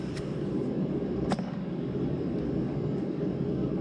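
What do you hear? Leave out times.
A steady low background rumble, with a few sharp plastic clicks as needle-nose pliers pinch the clip that holds the fuel pump module's top hat to its housing.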